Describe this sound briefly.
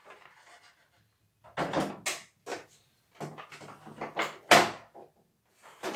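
Clatter and clunks of a portable embroidery machine being handled on a wooden workbench, its plastic embroidery unit knocked and slid into place. The knocks come at irregular intervals.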